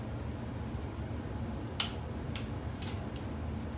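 Hand tools clicking: one sharp metallic click about two seconds in, then three lighter clicks, over a steady low hum.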